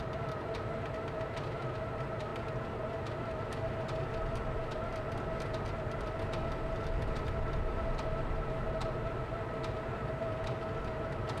Kienberg, Berlin - summer bobsled run
During 2017, the IGA (international garden show) took place in this area. For some reason and among others, they built a summer bobsled run into the park. Only a few people seem to enjoy it, on a late winter Friday afternoon. The whole construction is constantly emitting mechanical and electric sounds. A questionable pleasure to my ears...
(SD702, SL502 ORTF)